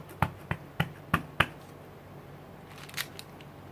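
Clear stamp on an acrylic block dabbed repeatedly onto an ink pad to ink it: about six quick taps, roughly three a second, then a couple of faint ticks near the end as it is pressed onto the paper.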